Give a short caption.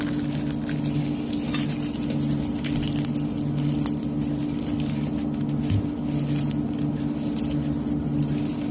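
Crisp batter crust of fried chicken crackling and tearing as the piece is pulled apart by hand.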